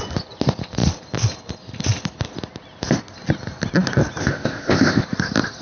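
Irregular taps and knocks, several a second, some sharp and some duller.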